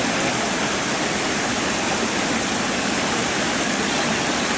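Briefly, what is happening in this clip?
Steady rush of river water pouring over a low weir and around rocks below a dam.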